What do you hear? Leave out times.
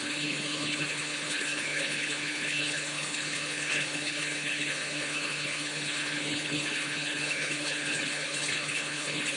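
Electric turmeric grinding machine running steadily while grinding dried turmeric pieces to powder as they are fed by hand into its inlet. A steady motor hum lies under a loud, even grinding noise.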